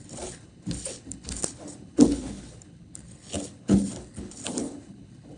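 Hands pressing and smoothing a sheet of clear plastic contact paper flat over tissue paper on a table: irregular rustling and crinkling of the film, with a couple of sharper pats, the loudest about two and four seconds in.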